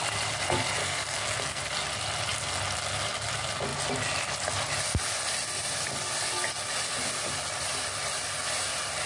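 Tomato purée frying in hot oil with shallots and garlic in a steel pot: a steady sizzle, with a wooden spatula stirring and scraping through it. There is a single sharp click about four and a half seconds in.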